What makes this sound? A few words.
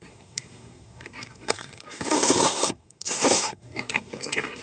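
noodle slurping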